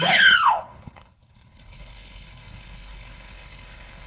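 A baby's high-pitched shriek, one arching rise and fall in pitch lasting under a second at the start, followed after a click by a faint steady hum.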